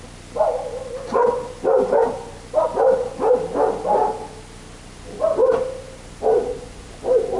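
Dog barking repeatedly, about a dozen short barks in bouts, starting just under half a second in and pausing briefly around the middle.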